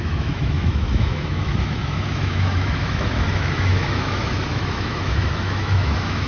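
Toyota HiAce van's engine idling with a steady low rumble.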